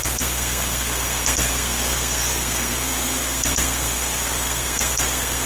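Computer mouse button clicking faintly: four pairs of quick clicks, spaced about a second or more apart, over near silence.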